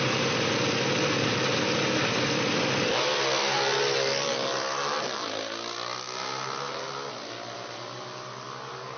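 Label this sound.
motorcycle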